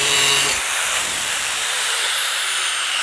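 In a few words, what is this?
angle grinder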